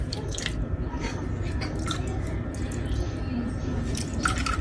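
Coconut milk being poured from a carton into a Thermomix's stainless steel bowl: faint, irregular small drips and splashes.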